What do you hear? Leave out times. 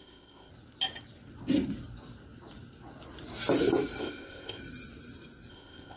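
Chitoi pitha batter sizzling faintly in a hot clay pan, with a couple of light knocks.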